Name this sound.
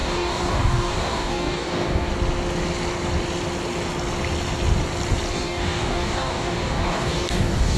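wind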